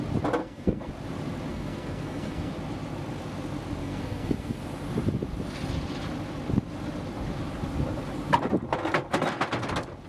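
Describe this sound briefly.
JCB backhoe loader's diesel engine running under load while the backhoe bucket digs into a pile of broken stone.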